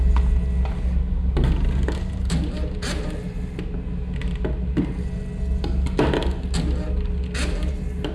refrath, lustheide, billigmarkt, leergutautomatenraum
noch nicht auf der google map sichtbar aber mittlerweile gebaut - uniformes gebäude einer billigmarktkette - hier klänge bei der leergutrückgabe im seperat dafür eingerichteten raum
soundmap nrw - social ambiences - sound in public spaces - in & outdoor nearfield recordings